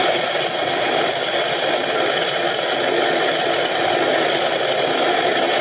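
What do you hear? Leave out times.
BNSF coal train passing a grade crossing, heard through a webcam stream as an even, unchanging noise with no distinct clanks or horn.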